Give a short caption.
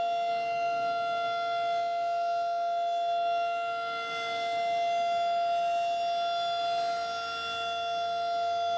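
Federal Signal 2001-DC twelve-port rotating civil defense siren sounding a steady alert tone, a held two-note chord with no rise or fall in pitch. The loudness swells and fades slowly as the rotating horn sweeps toward and away.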